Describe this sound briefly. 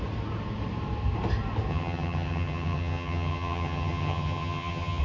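JR E131 series electric train pulling into a platform, its rumble growing louder as it nears, with a steady whine and an electric motor whine falling in pitch as it slows.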